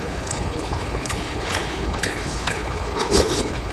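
Light clicks and scrapes of a plastic utensil against a small plastic cup of chili while food is scooped and eaten, a few ticks a second apart, over a low steady room hum.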